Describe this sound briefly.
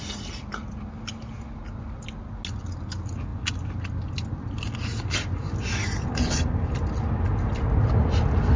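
Close crackling and crunching of someone chewing and gnawing on spicy lamb spine bones.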